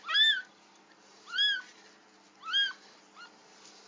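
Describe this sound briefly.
A newborn kitten mewing over and over.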